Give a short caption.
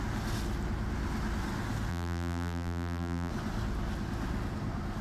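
Tour boat's engine running steadily under way, a constant low hum, with wind and water rushing past.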